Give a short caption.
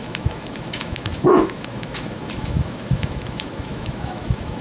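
Roborovski dwarf hamster nibbling a pumpkin seed: faint, irregular crunching clicks.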